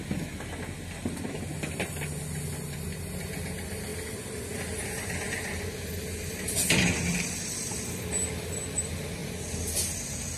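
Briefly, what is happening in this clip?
Diesel engines of Hino 500 and Mitsubishi Canter dump trucks running at idle and low speed, with a few short knocks and clunks.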